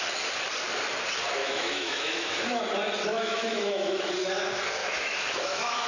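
Electric 2WD modified-class R/C stadium trucks racing on an indoor dirt track: a steady noise of the trucks echoing in the large hall, with indistinct voices standing out from about the middle.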